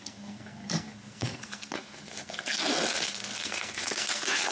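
Plastic shrink-wrap film being torn open and pulled off a cardboard CD/DVD slipcase: a few sharp snaps about one to two seconds in, then continuous crinkling as the film is peeled away and crumpled.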